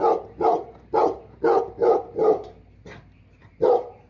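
Tibetan mastiff barking in a steady run, about two barks a second, with a pause of about a second near three seconds in before barking again.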